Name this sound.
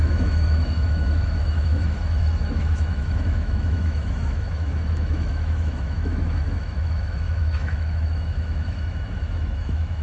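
diesel locomotive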